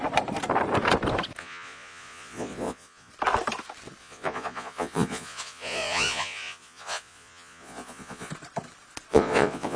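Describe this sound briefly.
Irregular scraping, rubbing and knocking of hand tools working wood, with several abrupt breaks.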